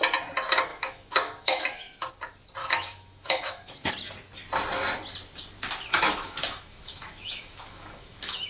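Scattered light clicks and metallic clinks of a 10 mm wrench being handled and fitted onto the throttle-cable clamp nut of a small tiller engine.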